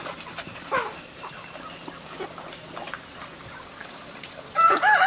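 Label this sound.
rooster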